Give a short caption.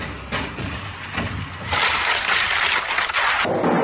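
A car tumbling down a brushy hillside.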